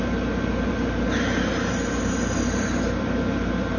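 Steady low background hum of a quiet room, with a faint breathy hiss from about one to three seconds in.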